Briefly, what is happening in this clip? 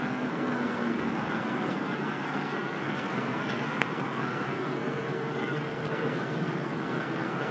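Steady city road traffic noise, a continuous rumble of passing cars.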